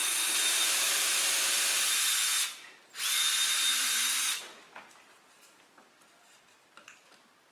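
Cordless drill boring two holes through a wooden plank at a steady speed: one run of about two and a half seconds, a short pause, then a run of about a second and a half, followed by faint handling clicks.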